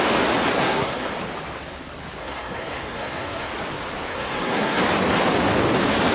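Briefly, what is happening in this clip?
Ocean surf: waves breaking and washing up the shore, swelling to a crash and fading back.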